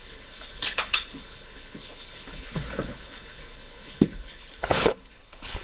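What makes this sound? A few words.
cutlery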